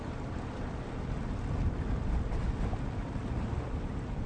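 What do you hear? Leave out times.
Wind buffeting the microphone aboard a moving sailboat, with water washing along the hull.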